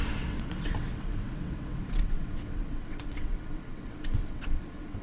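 A few scattered clicks from a computer keyboard and mouse being operated, over a low steady hum.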